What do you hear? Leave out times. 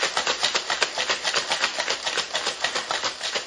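Metal cocktail shaker shaken hard with ice and margarita mix inside.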